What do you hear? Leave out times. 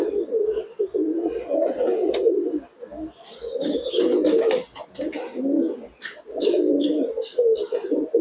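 A flock of domestic pigeons cooing continuously, the coos overlapping one another, with scattered short sharp clicks.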